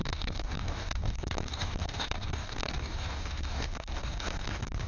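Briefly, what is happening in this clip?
Strong wind buffeting the microphone, a loud, ragged low rumble that never lets up, over waves breaking and washing on the rocks.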